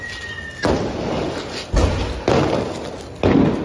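Diwali firecrackers going off: several sharp, loud bangs at uneven gaps of about a second, each with a short crackling tail. A thin steady high whistle stops at the first bang.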